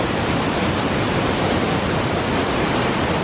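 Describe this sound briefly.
Brook waterfall cascading over boulders: a loud, steady rush of falling water.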